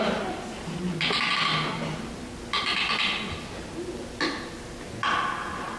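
A few short bursts of scattered audience clapping, each about half a second long, then two single sharp claps near the end, in an otherwise quiet hall.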